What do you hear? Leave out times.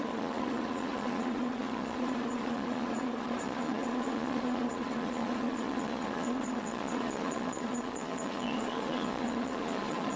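Loud, steady machinery noise in an underground mine gallery.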